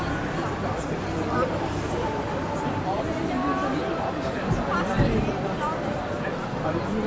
graz i. - weihnachtsmarkt am eisernen tor
weihnachtsmarkt am eisernen tor